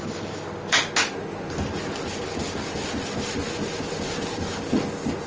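Hand sanding of body filler on a car door panel: quick, even back-and-forth rasping strokes, about five a second, with two louder scuffs about half a second in.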